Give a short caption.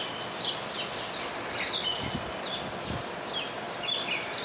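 Small birds chirping and calling repeatedly in quick, short, high-pitched notes, some sliding in pitch, over a steady outdoor background hiss.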